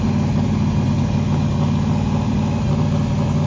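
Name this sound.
truck engine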